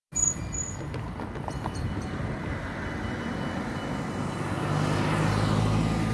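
Cars driving past on the road, with tyre and engine noise that swells as a car passes close about five seconds in. A sharp knock comes right as the sound begins.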